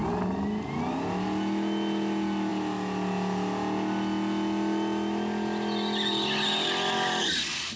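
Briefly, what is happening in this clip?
Drag-racing cars' engines running loud and steady.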